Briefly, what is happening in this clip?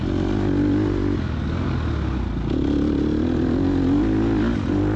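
KTM 250 XC-F four-stroke single-cylinder dirt bike engine running hard, its pitch rising and falling again and again as the throttle is opened and closed.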